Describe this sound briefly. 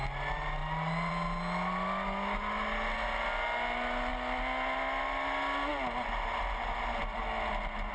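Suzuki GSX-R1000 sportbike's inline-four engine at racing speed, its pitch climbing and sagging slowly through the corners.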